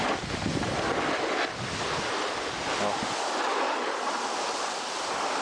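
Steady hiss of soft, freshly fallen snow under someone sliding downhill, mixed with wind rushing over the microphone, which rumbles in gusts during the first half.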